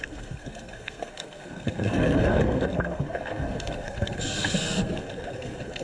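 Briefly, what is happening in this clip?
A scuba diver breathing through a regulator, heard underwater.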